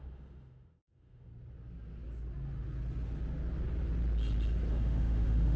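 City street ambience dominated by a low traffic rumble. It drops almost to silence about a second in, then swells steadily louder.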